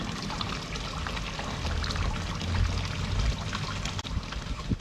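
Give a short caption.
Steady trickling and splashing of running water, with a few light clicks from a screwdriver working the screw on the aerator's plastic filter cover.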